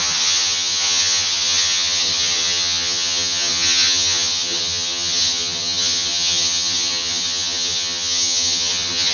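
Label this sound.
water spray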